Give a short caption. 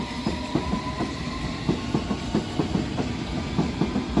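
London Underground S Stock train accelerating away over the rails and points.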